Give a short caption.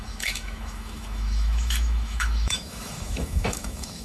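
Eggs being cracked open with a kitchen knife over a bowl of mashed potatoes.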